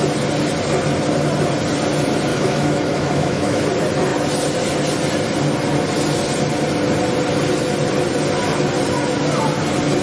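Steady drone of workshop machinery: a constant low hum with evenly spaced higher tones over a hiss of air, unchanging throughout.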